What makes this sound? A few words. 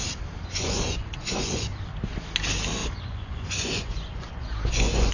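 spray can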